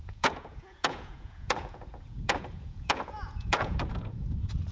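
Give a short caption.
Hockey sticks whacking a ball and the ground during a game.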